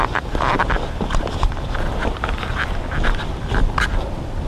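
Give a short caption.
Footsteps walking over a forest floor of leaf litter and conifer needles: quiet, irregular crunches and clicks.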